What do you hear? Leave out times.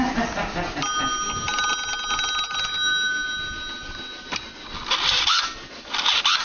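A telephone's twin-bell ringer ringing in two spells.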